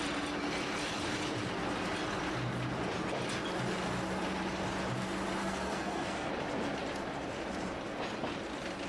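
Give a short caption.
Heritage diesel railcar heard from inside the passenger saloon.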